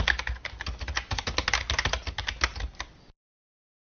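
Computer keyboard typing, a rapid run of key clicks that stops a little over three seconds in.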